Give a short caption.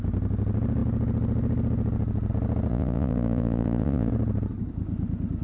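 Triumph Scrambler 1200 XC's 1200 cc parallel-twin engine, ridden at low speed in stop-and-go traffic. It is given several short pulls of throttle that raise and drop its pitch.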